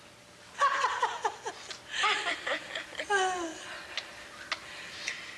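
A woman laughing in several bursts: a quick run of short falling 'ha's about a second in, a breathier burst around the middle, and another falling laugh soon after, then it dies away.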